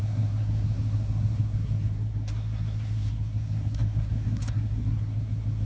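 An off-road 4x4's engine idling steadily, a low even hum. A few faint clicks come through about halfway in.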